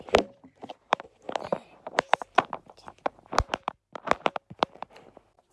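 A camera or phone being handled, its microphone picking up an irregular run of knocks, taps and rubbing as it is grabbed and moved. The handling stops shortly before the end.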